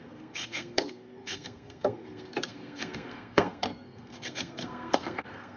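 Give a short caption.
Irregular metallic clicks and clinks in short runs from hand tools being worked on the bolts of a newly fitted water pump.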